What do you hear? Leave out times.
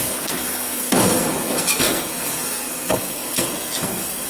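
CJ200Z CNC plate punching machine punching square holes through metal plate.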